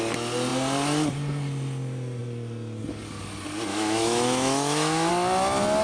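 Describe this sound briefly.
Motorcycle engines recorded onboard, in three clips one after another.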